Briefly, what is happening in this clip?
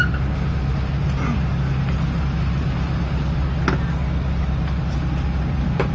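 Golden Dragon XML6125 low-entry city bus engine running with a steady low drone, heard from inside the passenger cabin.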